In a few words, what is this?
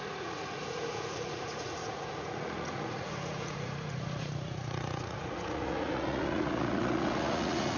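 bus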